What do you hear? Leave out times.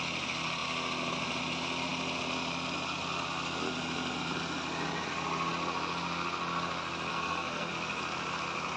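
Plate compactor running steadily, its small petrol engine and vibrating plate working over interlocking concrete paving blocks, with a regular pulsing hum.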